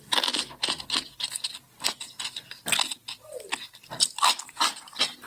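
Close-up mouth sounds of eating kimchi and noodles: irregular wet slurps, chewing and lip smacks, several a second.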